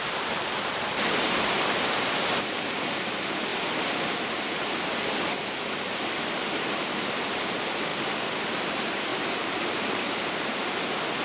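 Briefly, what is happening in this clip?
Mountain creek rushing and splashing over rocks in small cascades and a little waterfall: a steady, full rush of water that steps slightly louder or softer at a few abrupt points.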